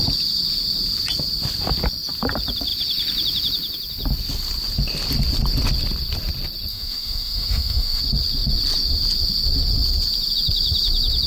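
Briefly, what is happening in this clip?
Insects chirring steadily at a high pitch, with short pulsed trills a couple of times, under scattered clicks and low thumps.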